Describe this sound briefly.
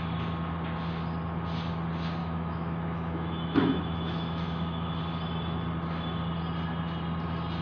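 Steady, machine-like background hum made of several held tones.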